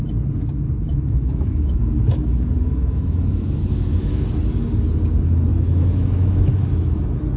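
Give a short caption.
Car driving on a wet road, heard from inside the cabin: steady engine and tyre rumble, with scattered faint ticks.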